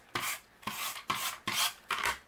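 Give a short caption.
Tape runner drawn across a cardstock panel in a run of about eight short strokes, laying down adhesive tape.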